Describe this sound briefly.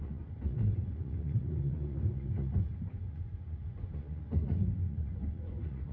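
Sunrise Express sleeper train running, heard from inside a sleeper compartment: a steady low rumble with scattered irregular clicks and knocks from the running gear.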